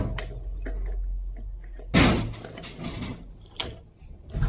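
Cat batting a plastic spring-mounted cat toy: scattered plastic clicks, rattles and knocks, the loudest about two seconds in.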